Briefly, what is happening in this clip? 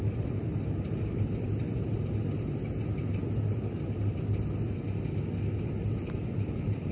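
Steady low rumble with a constant hum, unchanging throughout, with no distinct putter strike or ball-in-cup sound standing out.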